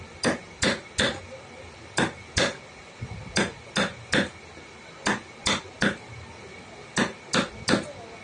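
A wooden mallet drives a steel carving chisel into a block of wood. There are about fourteen sharp knocks, mostly in quick groups of three, with a short pause between groups.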